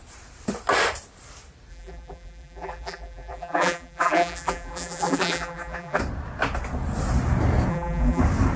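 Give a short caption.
Scattered light clicks and knocks of hands handling a sewing machine and a piece of fabric.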